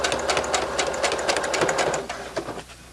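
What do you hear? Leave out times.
Brother HC1850 electric sewing machine stitching a coat zipper through thick layers, its needle clicking rapidly over the motor's hum.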